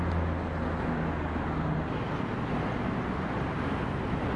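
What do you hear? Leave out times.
Road traffic: vehicles passing with steady tyre and engine noise.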